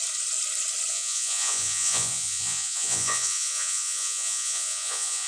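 Tomato stew base sizzling in an aluminium pot as pieces of boiled beef go in and are stirred with a wooden spoon, with a couple of dull knocks from the spoon and bowl around two and three seconds in.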